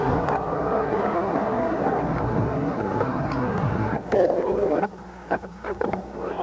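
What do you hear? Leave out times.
Camera-microphone sound from old VHS camcorder footage: muffled voices and street noise over a steady electrical hum, with scattered sharp clicks.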